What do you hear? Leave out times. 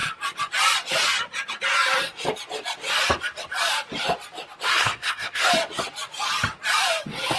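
Steel drywall taping knife scraping over screw heads coated with dried Durabond setting compound, to knock off any bubbles before the next coat. It is a run of short rasping strokes one after another.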